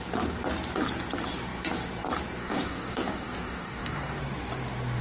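Wooden spatula scraping and tapping against a kadai while stirring dry red chillies, coconut, ginger and amla pieces frying in a little oil on a low flame. About ten quick scrapes over the first three seconds, then quieter.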